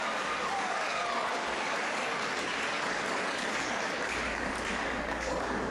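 Audience applauding and cheering, the applause dying down near the end, with a short sharp knock right at the end.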